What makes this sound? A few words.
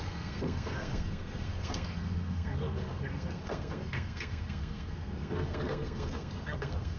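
impact driver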